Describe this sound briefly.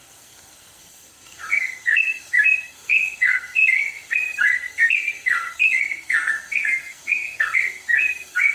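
Yellow-vented bulbul singing loudly.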